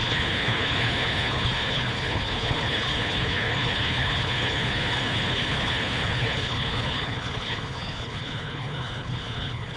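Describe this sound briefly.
Airflow rushing over the camera microphone in paraglider flight: a steady rush with a low rumble.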